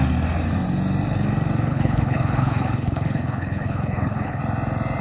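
Two single-cylinder commuter motorcycles, a Bajaj Platina 110 and a Hero HF Deluxe, accelerating hard from a standing start. Their engine pitch rises and falls through the gear changes in the first second, then settles into a steady drone as they pull away.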